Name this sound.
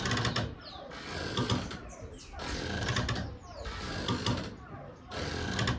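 hammock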